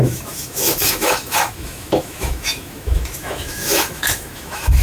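Kitchen knife cutting chicken giblets on a cutting board: irregular scraping slices and short knocks of the blade against the board.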